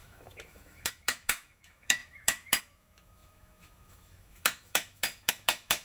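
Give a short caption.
Light, sharp metallic taps of a screwdriver tip working around the rim of a rubber dust seal to seat it in a transit mixer's planetary gearbox housing. A few scattered taps come first.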